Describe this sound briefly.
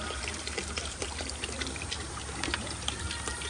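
Water poured from plastic bottles into an aluminium stockpot, trickling and splashing into the liquid already in the pot.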